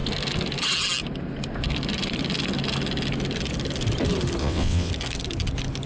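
Fishing reel being cranked while a blue catfish is fought, giving a run of fine rapid clicks, with a short loud hiss about half a second in. A low steady hum runs underneath.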